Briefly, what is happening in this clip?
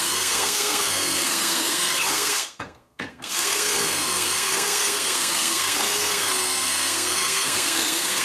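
Drill boring pocket holes in wood, the motor running steadily under load with its pitch wavering slightly.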